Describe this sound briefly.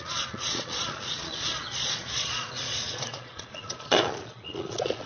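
Repeated scraping strokes on a pig carcass as its skin is worked over to clear the hair, with water poured over the carcass from a dipper.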